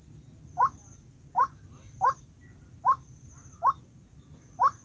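White-breasted waterhen calling, a short rising note repeated over and over, about one every three-quarters of a second.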